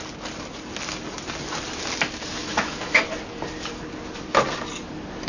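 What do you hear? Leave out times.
Thin plastic bread bag crinkling and rustling as a slab of soft rolls is slid out of it onto a wooden cutting board.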